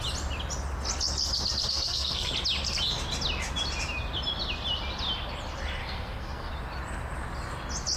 Morning chorus #2 Gmina Skoki, Poland - Morning chorus #2 Skoki, Poland
morning chorus with distant highway sounds
28 March 2012, 06:12